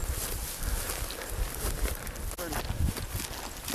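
Footsteps pushing through dry sagebrush and grass, with irregular rustling and crunching, over a low rumble of wind buffeting the microphone.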